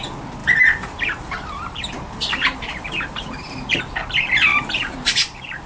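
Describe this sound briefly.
Caged songbirds calling.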